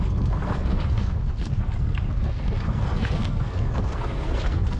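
Wind buffeting the microphone in a heavy, steady rumble, with choppy water slapping and splashing against a plastic kayak's hull.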